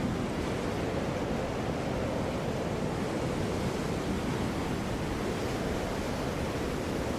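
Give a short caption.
Storm at sea: heavy ocean waves and high wind blending into a steady, dense rush that swells a little and eases without ever pausing.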